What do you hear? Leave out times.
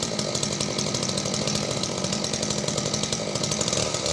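Stihl MS 660-pattern two-stroke chainsaw at full throttle, cutting through a hard-barked palm log.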